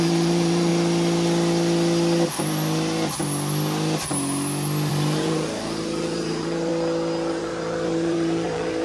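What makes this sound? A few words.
pickup truck engine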